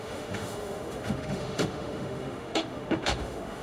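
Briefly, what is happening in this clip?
Sharp wooden knocks and clicks as settee cushions are handled and a wooden storage drawer under a yacht's cabin seat is pulled open.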